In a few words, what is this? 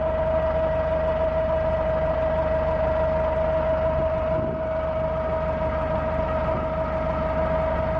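tractor engine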